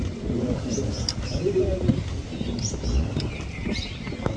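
Wild birds calling: a short high call repeats about once a second over softer, lower notes. A single sharp click comes about a second in.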